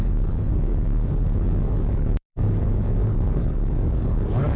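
Loud, steady engine and road rumble of a moving Suzuki Swift Sport, heard inside the car through the dashcam microphone. The sound cuts out completely for a moment about halfway through.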